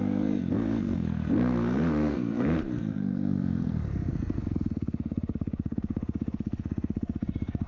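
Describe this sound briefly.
Honda dirt bike engine heard close up from on board, revving up and falling back again and again as it is ridden. It is choppy.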